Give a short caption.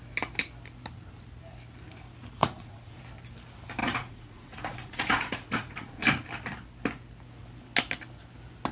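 Scattered light clicks and taps with a few soft rustles.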